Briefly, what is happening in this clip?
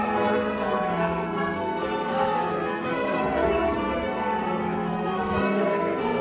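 The bells of St Mary de Castro church tower being rung in changes: a ring of bells struck one after another in a continuous, even stream of overlapping, ringing tones.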